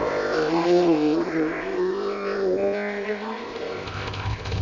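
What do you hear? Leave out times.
Motorcycles riding through a hairpin bend one after another, their engines rising and falling in pitch as they slow into the curve and accelerate out.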